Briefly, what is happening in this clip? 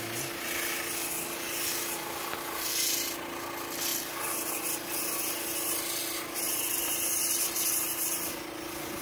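A small electric pressure sprayer runs with a steady hum while its wand jets water through a heat pump's coil, with a hiss of spray.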